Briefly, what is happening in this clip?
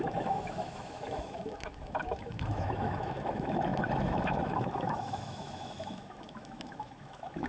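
Scuba regulator breathing underwater.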